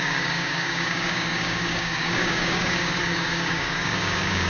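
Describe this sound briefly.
Small quadcopter's electric motors and propellers whining continuously, the pitch wavering up and down with the throttle over a steady hiss.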